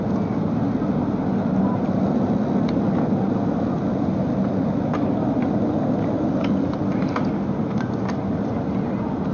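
Helicopter turbine engines idling: a steady drone with a constant low hum, and a few light clicks.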